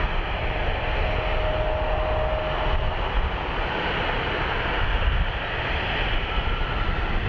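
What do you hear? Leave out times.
Jet engines of taxiing airliners, a CRJ-900 regional jet and a Southwest Boeing 737, running at taxi power: a steady rumble and hiss.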